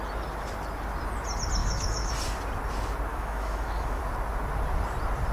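Peppercorn A1 Pacific steam locomotive 60163 'Tornado', a three-cylinder 4-6-2, approaching at speed with its exhaust and running noise growing steadily louder. A brief run of quick high chirps sounds about a second in.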